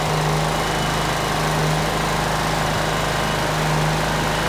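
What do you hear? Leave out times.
Powermate Vantage 7000 portable generator's small gasoline engine running steadily, just after its diodes and capacitor were replaced.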